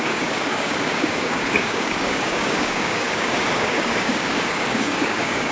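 Fast, shallow mountain river rushing over boulders in white-water riffles: a steady, even rush of water.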